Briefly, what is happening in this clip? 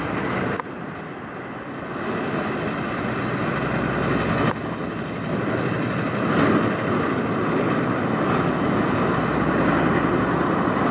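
Diesel engines of Peterbilt semi trucks running as the trucks drive past, with tyre and road noise. The sound changes abruptly several times.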